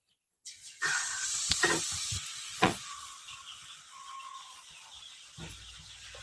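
Batter on a rosette iron frying in hot oil: a loud sizzle starts about half a second in and slowly dies down. Two sharp clicks come partway through.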